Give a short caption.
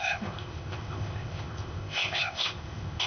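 Domestic cat chirping and chattering while it watches something outside.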